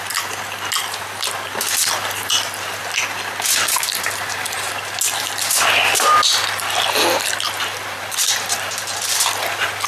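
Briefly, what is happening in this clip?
Close-up eating sounds.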